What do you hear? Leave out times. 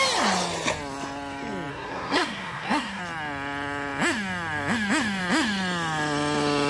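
Losi nitro buggy's small glow-fuel engine.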